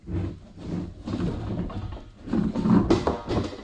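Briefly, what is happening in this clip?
Large hollow plastic lick-roller ball being wrestled up off its axle and out of its tub.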